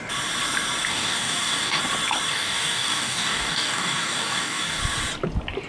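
Bathroom sink tap running steadily as a small plastic cup is filled, then shut off abruptly after about five seconds. A few light knocks and clicks follow.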